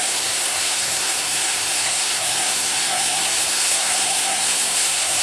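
Diesel engine of an Isuzu tanker truck running at low revs as it crawls over a rutted dirt road, steady and growing slightly louder, with a thin steady whine alongside.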